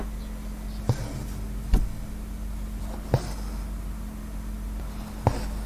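Embroidery needle piercing fabric stretched in a hoop, with the floss drawn through after it: five sharp taps at irregular intervals, roughly one every second or two.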